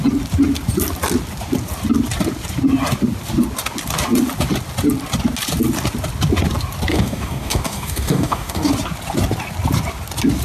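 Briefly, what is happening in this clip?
Hoofbeats of a yearling Appaloosa horse trotting and cantering around a dirt-floored pen.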